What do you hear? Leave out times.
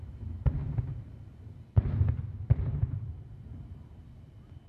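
Aerial fireworks bursting: a series of about six sharp bangs, each trailing off in a rumbling echo.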